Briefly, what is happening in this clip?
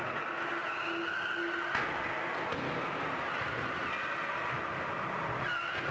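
Combat robots' electric drive motors whining, rising and dipping in pitch as they drive, over a steady wash of arena noise.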